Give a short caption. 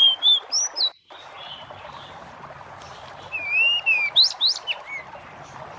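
Pied bush chat (jidengan) singing.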